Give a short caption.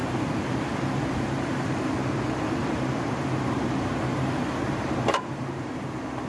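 A car engine running steadily at idle.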